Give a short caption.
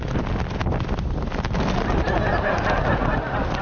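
Strong gusting storm wind buffeting the microphone, loud and continuous.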